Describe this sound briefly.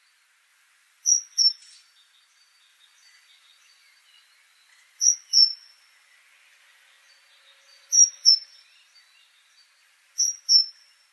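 Great tit singing.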